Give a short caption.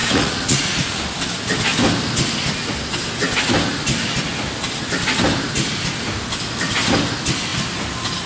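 Automatic thermoforming machine for plastic cups running at production speed.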